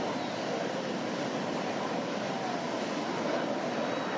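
Steady roar of an airplane making a pass, with no clear engine pitch, blended with the wash of surf.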